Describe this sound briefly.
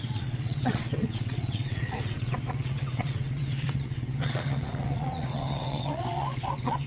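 Chickens calling again and again in short, high, falling notes, with a few light knocks of firewood being pushed under the pot, over a steady low hum.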